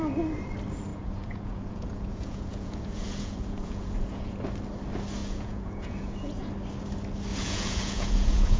Peacock in Vojanovy sady
Sound of the peacock wings, scratching the ground at upper terrace of Vojanovy sady. In the back of the garden there is a fountain, desolated stage and a few peacocks nesting in the vines.
Prague, Czech Republic, 1 April